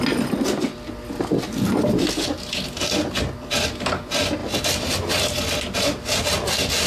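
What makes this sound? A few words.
sandpaper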